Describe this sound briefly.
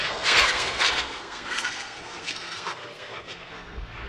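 Blue Angels F/A-18 jets passing over.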